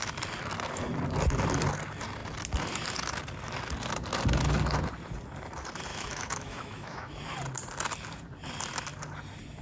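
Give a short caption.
Small plastic clicks and rustles of a segmented twist-snake puzzle being turned joint by joint in the hands, with a few sharper clicks along the way.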